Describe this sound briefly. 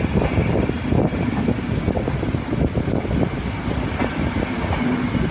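Heritage railway passenger carriages rolling past slowly, their wheels knocking and clicking irregularly over rail joints and points over a low rumble, with a faint thin wheel squeal.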